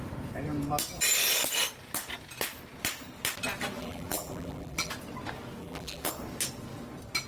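Hammer blows on a red-hot steel knife blade resting on a steel anvil: sharp, ringing metal-on-metal strikes about twice a second, with a short burst of hiss about a second in.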